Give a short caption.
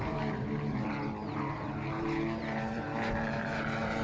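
ZDZ 97cc two-stroke petrol engine with a tuned pipe, driving the propeller of a large-scale Extra 330LX aerobatic model plane in flight. Its pitch falls, rises and falls again as the throttle changes through the manoeuvres.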